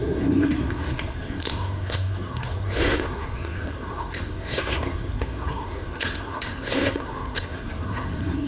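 Close-miked chewing of a mouthful of rice and chicken gravy eaten by hand, with short, sharp, wet mouth clicks and smacks at irregular moments.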